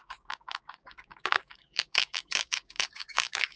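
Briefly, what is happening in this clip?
Close-miked biting and chewing of a dry white chalk-like stick: rapid, irregular, crisp crunches.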